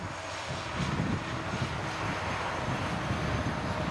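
Distant engine noise of a passing vehicle: an even rushing sound that swells through the middle and eases off near the end.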